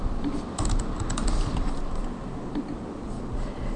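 Typing on a computer keyboard: a handful of separate, sparse keystrokes, the sharpest about a second in.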